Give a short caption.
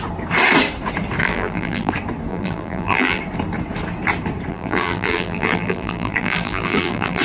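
Close-miked eating of soft, fatty soy-braised meat: wet chewing, lip smacking and sucking, heard as many irregular small clicks and squelches.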